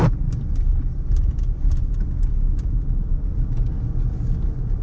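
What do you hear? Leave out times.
Car driving slowly on a wet street, heard from inside the cabin: a steady low rumble of engine and tyres, broken by four brief swishes.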